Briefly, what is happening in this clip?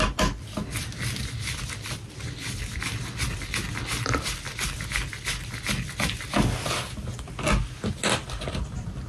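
Phillips screwdriver backing out the bottom-cover screws of a Dell Latitude E6330 laptop, with hands handling the laptop.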